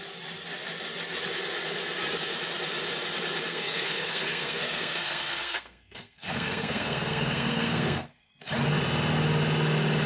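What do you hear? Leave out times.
Cordless drill boring holes into a wooden batten, the motor running steadily under load.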